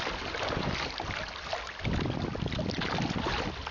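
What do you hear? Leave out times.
Kayak paddle strokes splashing and dripping in river water, coming in an uneven run, with low rumbles of wind buffeting the microphone.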